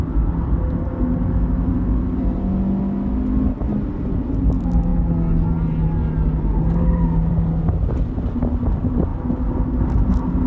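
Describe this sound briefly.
2002 Acura RSX's four-cylinder engine heard from inside the cabin under hard track driving, its note climbing and dropping again and again through the corners, over steady road and wind rumble.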